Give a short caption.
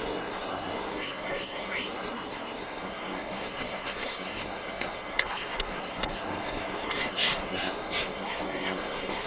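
Outdoor bush ambience.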